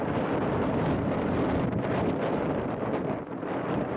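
Wind buffeting the camera microphone: a loud, steady, rumbling noise.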